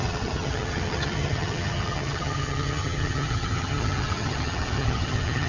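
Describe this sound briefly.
Small truck's engine and road noise heard from inside the cab while driving, a low, steady drone. The engine note rises and falls a couple of times as the truck speeds up and eases off.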